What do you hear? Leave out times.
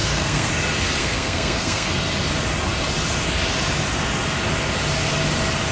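Jet airliner engines at high power as an Airbus A321neo climbs out after take-off.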